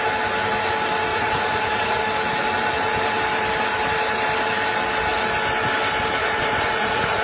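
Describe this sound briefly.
Metal lathe running steadily with a constant two-note whine, turning a titanium muzzle brake while the tool takes a light cut.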